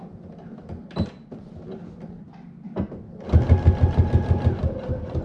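Sewing machine topstitching through faux leather at a long stitch length: a couple of soft clicks, then about halfway in a two-second run of rapid, even stitches over the motor's whine, stopping near the end.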